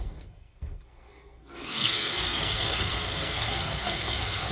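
Kitchen faucet turned on about one and a half seconds in, water running steadily into the sink. The flow is even with no pulsing, a sign that the pump and accumulator tank are holding steady pressure.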